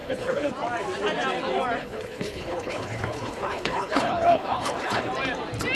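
Voices of players and spectators calling out and chattering at a distance across a soccer field.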